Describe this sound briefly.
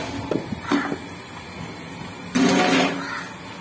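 A heavy cleaver chopping goat meat on a wooden chopping block.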